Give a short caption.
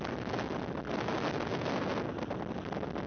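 Storm wind blowing hard across the microphone: a loud, unbroken rush of noise broken by frequent short buffets.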